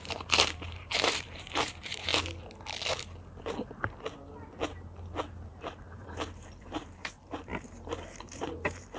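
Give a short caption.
Close-up eating sounds.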